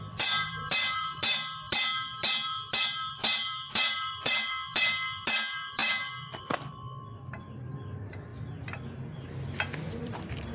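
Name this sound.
hammer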